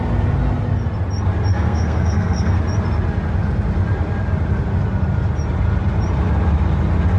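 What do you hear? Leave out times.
Heavy diesel truck engine running under way, heard from inside the cab with road noise.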